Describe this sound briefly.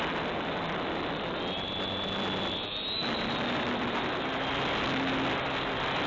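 Model airplane's motor and propeller recorded by a camera strapped under the plane in flight: a steady drone buried in heavy wind rush.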